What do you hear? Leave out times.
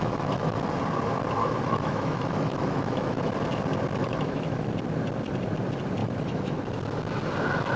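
Steady road and engine noise of a car driving along an expressway, heard from inside the cabin.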